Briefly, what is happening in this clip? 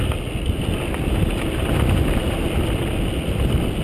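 Mountain bike descending a dirt singletrack: tyres rolling over dirt and the bike rattling, under steady wind noise on the microphone.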